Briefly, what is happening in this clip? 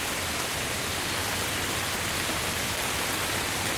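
Steady rain falling and splashing on hard ground, with a few sharper single drop hits.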